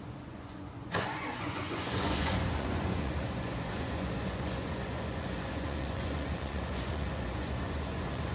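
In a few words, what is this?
bus engine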